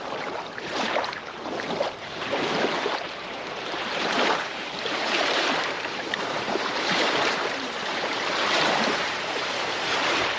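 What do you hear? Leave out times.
Small lake waves lapping and splashing on the shore right at the microphone.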